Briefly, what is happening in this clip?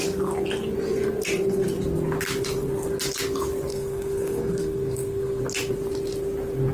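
Close-up mouth sounds of eating: biting and chewing naan wrapped around a raw onion ring, with irregular sharp crunches and wet mouth clicks. A steady low hum runs underneath.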